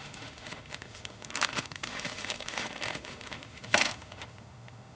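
Plastic bag crinkling and rustling as it is handled, with one sharp knock about four seconds in, after which the rustling dies down.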